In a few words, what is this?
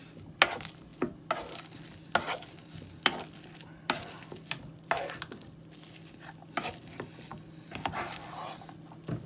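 potato masher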